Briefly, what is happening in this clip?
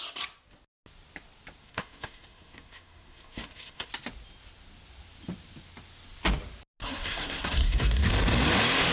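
Running water from a kitchen tap hisses briefly.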